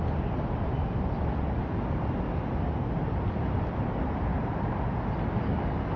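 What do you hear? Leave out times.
Steady city background noise: a continuous low rumble of traffic and street sound with no distinct events.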